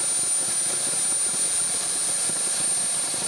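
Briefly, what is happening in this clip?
Small RC turbine jet engine running at idle.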